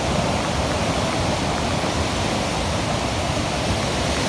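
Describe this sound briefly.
Steady, unbroken rush of a mountain stream or waterfall.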